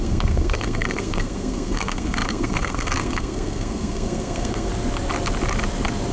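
Bicycle ridden along a concrete sidewalk: a steady low rumble of wind on the microphone and rolling, with many irregular clicks and rattles. A faint steady whine comes in about two-thirds of the way through.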